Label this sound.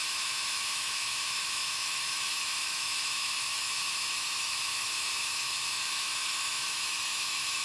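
epilator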